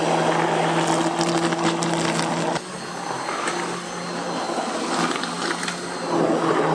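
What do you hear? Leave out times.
An electric motor running with a steady hum.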